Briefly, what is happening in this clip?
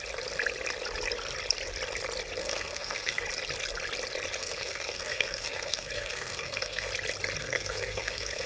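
Small mountain stream flowing over stones, a steady babbling rush of water.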